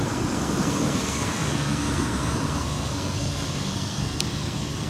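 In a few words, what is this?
engine noise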